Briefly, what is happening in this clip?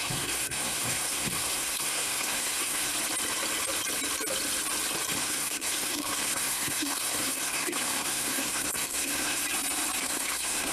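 Kitchen faucet running a steady stream of water into a stainless steel pot of dry lima beans and ham hock, filling it.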